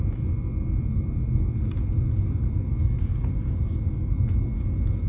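Steady low rumble of background noise, with a few faint light clicks.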